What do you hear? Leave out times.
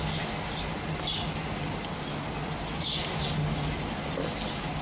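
Cattle barn ambience.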